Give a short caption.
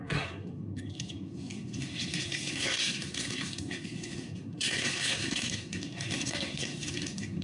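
Dishes and cutlery clinking and knocking as kitchenware is handled and put away.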